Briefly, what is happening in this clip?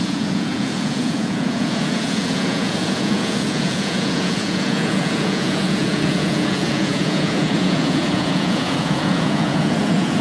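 Pilatus PC-21's turboprop engine running as the trainer sits on the runway.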